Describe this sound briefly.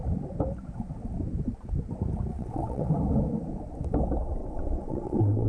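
Muffled rumbling and gurgling of water moving around a camera held in the sea.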